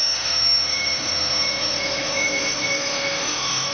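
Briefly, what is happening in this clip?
Align T-Rex 600 electric RC helicopter in flight: the steady whine of its brushless motor and gears over the rotor noise.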